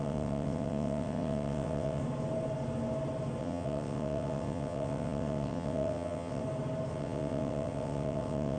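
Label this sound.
kitchen sounds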